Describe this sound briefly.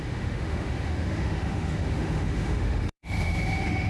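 MAN ND323F double-decker bus running on the road: a steady low engine and road rumble with a faint whine that slowly rises and falls as it changes speed.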